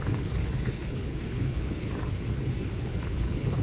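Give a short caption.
Steady low rumble of a passenger train running along the track, even and unbroken.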